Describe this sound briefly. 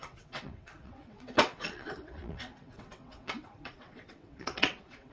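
Small AR-15 charging handle and latch parts clicking and clacking as they are handled and set down on a wooden table.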